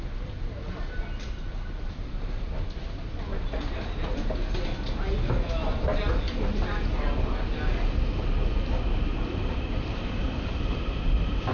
Taipei, Taiwan - Walking in the station platform
Walking in the station platform
中正區 (Zhongzheng), 台北市 (Taipei City), 中華民國